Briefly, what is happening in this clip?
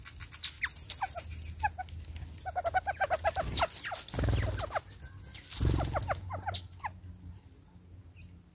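Wild birds calling around a seed feeder: scattered high chirps and short call notes.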